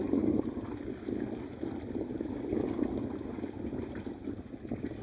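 Wind buffeting the microphone outdoors: a steady, fluctuating rush with no distinct event in it.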